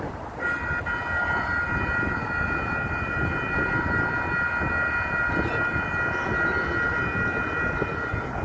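Railroad grade-crossing bell starts ringing about half a second in as the signals activate, a steady high tone held over wind rumble on the microphone. Near the end a freight locomotive's horn begins to sound from the approaching train.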